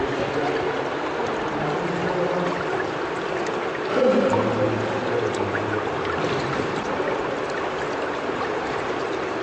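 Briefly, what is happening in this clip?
Shallow water running steadily over stones in a narrow stone channel.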